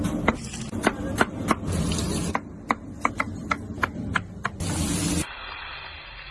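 Chef's knife chopping mushroom and green pepper on a cutting board: a dozen or so sharp knocks of the blade against the board, at an uneven pace. About four and a half seconds in, this gives way to a steady hissing sizzle of vegetables frying in a pan.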